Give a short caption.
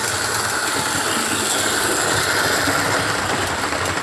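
Model train running on a layout's track: LMS 4-6-2 No. 6201 hauling coaches, its small electric motor whining steadily over a fast patter of fine clicks from the wheels on the rails.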